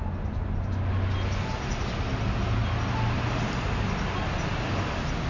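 Street traffic: a steady low vehicle rumble with tyre hiss that grows about half a second in.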